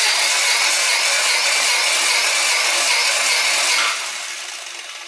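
Toyota 4A-FE 16-valve four-cylinder engine turned over on its starter motor for a compression test on one cylinder, with the engine hot. A loud, steady cranking noise starts suddenly, holds for about four seconds, then fades away over the last two.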